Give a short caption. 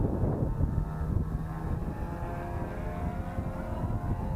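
Nitro glow engine of a radio-controlled model airplane running in flight, a high whine whose pitch drifts up and down, over wind noise on the microphone.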